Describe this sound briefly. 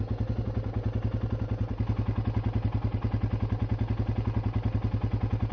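Royal Enfield Himalayan's single-cylinder engine idling steadily.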